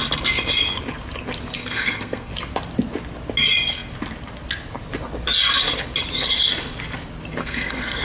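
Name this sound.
fork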